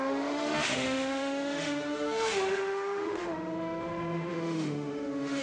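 A high-revving engine pulling hard through several gear changes, its pitch climbing and then dropping sharply at each shift, five shifts in all.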